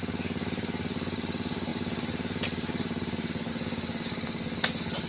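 Mitsubishi Canter truck's diesel engine idling steadily, with a couple of light knocks over it.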